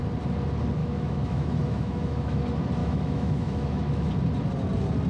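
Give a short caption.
EMD E8 diesel locomotive under way, heard from the cab: a steady engine drone and rail rumble under air-horn blasts.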